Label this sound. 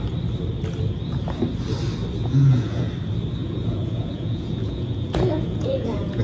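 human voice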